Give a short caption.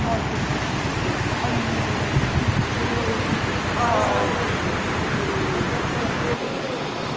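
Steady rush of the Waikare River flowing over a rapid, with scattered voices of a crowd talking.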